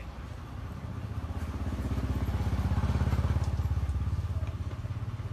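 Engine of a passing motor vehicle, a low pulsing hum that swells to its loudest about three seconds in and then fades.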